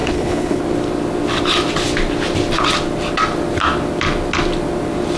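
Kitchen knife chopping raw pheasant breast on a plastic cutting board: about a dozen short, irregular taps of the blade striking the board. A steady low hum runs underneath.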